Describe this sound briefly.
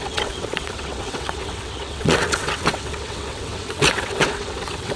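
Water boiling hard in a metal wok over a wood fire.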